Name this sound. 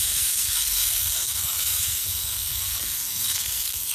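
sizzling meat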